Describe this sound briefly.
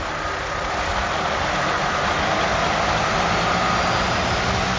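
Diesel train running past.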